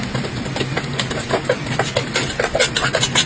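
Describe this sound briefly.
Metal utensil scraping and clinking against a metal pot and a wok as food is dished onto a plate.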